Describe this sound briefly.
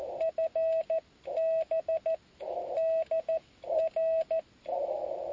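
Morse code (CW) sent slowly, heard from a Yaesu FT-817D transceiver: a single steady mid-pitched tone keyed on and off in dots and dashes, with a little hiss around each element.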